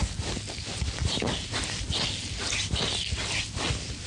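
Oiled hands kneading and rubbing a bare foot, skin sliding and pressing on skin in soft, irregular rubs and brushes, picked up close to the foot.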